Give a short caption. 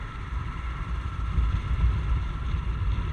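Motorcycle riding at speed, heard from a bike-mounted camera.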